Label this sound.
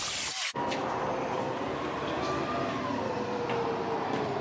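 circular saw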